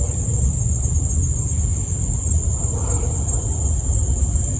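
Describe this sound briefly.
Night insects, crickets, chirring in a steady high-pitched trill over a low rumble, with a few faint clicks.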